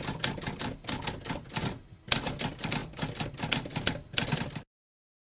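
Typewriter keys clacking in a rapid, uneven run of several strokes a second, with a short pause a little past one and a half seconds in, stopping about four and a half seconds in.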